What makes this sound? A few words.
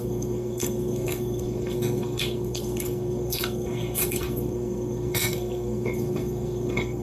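chewing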